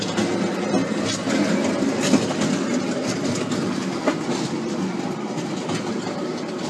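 Home-built gas-fired coffee roaster running: its steel drum turns on an electric motor with a steady mechanical rumble, and scattered clicks and rattles come from the beans tumbling inside.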